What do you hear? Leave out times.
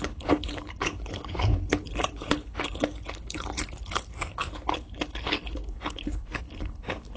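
Close-miked chewing of tteokbokki, chewy rice cakes in spicy broth, with steady mouth clicks and smacks throughout.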